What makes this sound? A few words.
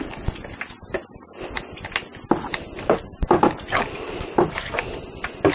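brine injector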